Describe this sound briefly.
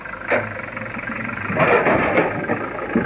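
A support van's engine running as it crawls over a broken, plank-patched bridge on a rough dirt track.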